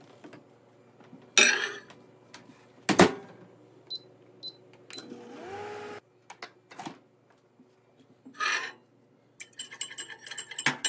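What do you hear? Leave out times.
Kitchen sounds of making up a baby's formula bottle.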